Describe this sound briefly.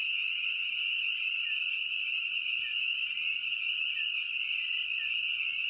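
Dense chorus of spring peepers, a steady high peeping.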